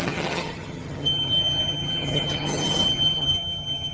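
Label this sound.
ticket machine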